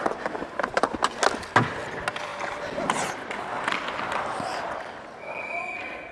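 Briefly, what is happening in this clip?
Ice hockey play on the ice.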